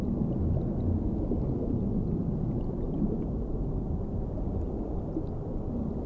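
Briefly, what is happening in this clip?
Underwater ambience: a steady, muffled low rumble of water that swells and eases slowly.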